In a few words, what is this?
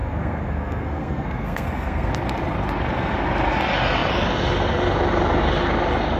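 helicopter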